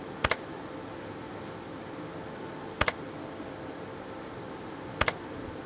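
Steady machine hum with three sharp double clicks, each a pair of quick taps, spaced two to three seconds apart.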